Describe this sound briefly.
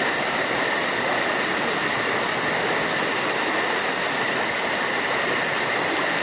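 Crickets chirring in a fast, even, high pulse over the steady hiss of a camera trap's microphone at night.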